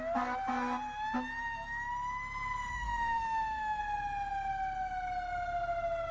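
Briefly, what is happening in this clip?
Fire truck siren winding up.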